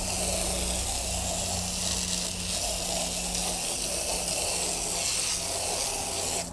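Water spray rinsing a muddy truck tire and wheel: a steady hiss of water that cuts off suddenly near the end.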